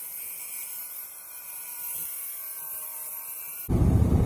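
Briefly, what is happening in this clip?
A power tool whirring with a loud hiss and a whine that rises and falls slightly.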